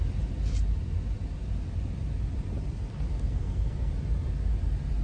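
Steady low rumble of road and engine noise inside a moving car's cabin, with one faint short click about half a second in.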